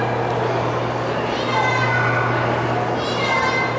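Shopping-mall background: a steady low hum under the murmur of distant voices, with two short high-pitched calls, about one and a half seconds in and again near the end.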